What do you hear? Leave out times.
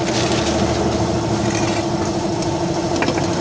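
A steady mechanical hum runs throughout.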